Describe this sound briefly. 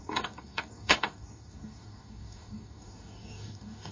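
Hand and wet sponge rubbing and scraping clay slurry off a pottery wheel head, with scattered clicks and knocks, over a low steady hum.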